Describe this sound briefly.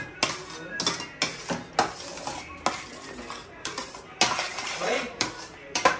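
Metal spoon stirring thick white sauce in a stainless steel pot, clinking and scraping against the pot's sides and bottom in a quick, irregular run of knocks.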